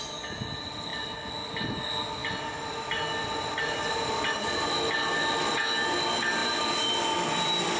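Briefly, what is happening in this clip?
Freight train wheels squealing against the rail on a curve: steady high-pitched squeal tones that grow louder as the container cars roll past.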